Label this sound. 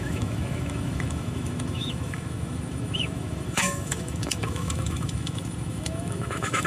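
rifle shot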